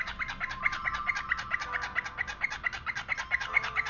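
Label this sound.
cockatiel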